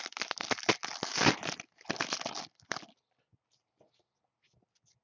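Plastic wrapper of a trading-card pack crinkling and tearing for about three seconds, then a few faint taps and rustles of cards being handled.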